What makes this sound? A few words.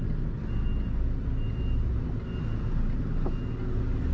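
reversing alarm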